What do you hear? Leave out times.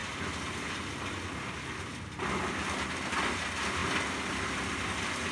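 Vandaele TV22-32 tractor-PTO-driven wood chipper chipping fed-in branches: continuous loud running of the chipper and tractor, with the wood being cut and crushed into chips.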